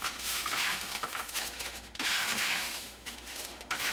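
Metal tongs scooping french fries off parchment paper into a paper-lined plastic basket: scraping, rustling and paper crinkling in a series of short bursts.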